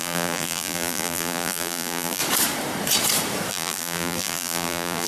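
Trading cards being flipped through one at a time in the hands: faint, irregular soft clicks and slides of card edges, about one or two a second.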